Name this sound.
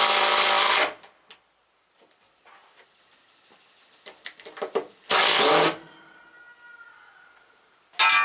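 drill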